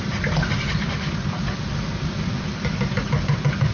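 Wire whisk beating eggs in a bowl, the strokes turning quicker and louder about three seconds in, at roughly five a second. Diced bacon is frying in a pan over a steady low hum.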